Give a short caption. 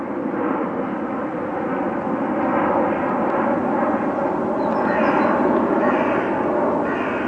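Steady drone of a distant engine that swells and eases off.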